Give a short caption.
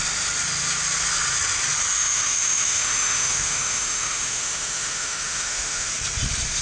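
Battery-powered toy trains running on plastic track.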